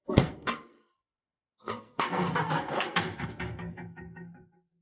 1970 VW Bug trunk lid
Opening and closing the engine compartment lid.
Bug, car, close, hinge, old, trunk, VW